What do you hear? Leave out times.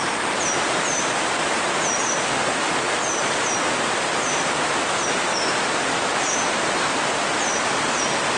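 Outdoor mountain-forest ambience.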